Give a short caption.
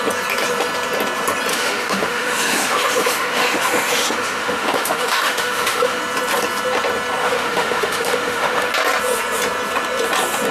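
Plastic clicks, taps and rubbing as the two plastic halves of a Yuneec ST10 controller are pressed together and its rubber side grips fitted.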